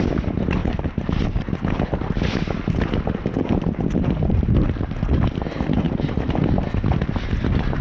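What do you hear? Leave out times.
Hoofbeats of a galloping horse on turf, picked up close from the rider's camera as a dense, irregular stream of thuds and crackling knocks.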